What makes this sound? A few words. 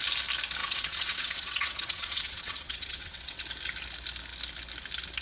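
deep frying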